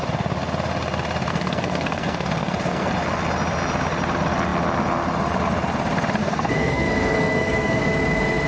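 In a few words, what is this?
gunfire, helicopter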